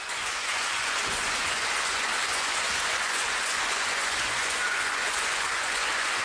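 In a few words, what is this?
audience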